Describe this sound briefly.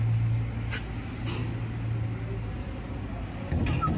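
Steady low hum of an engine idling.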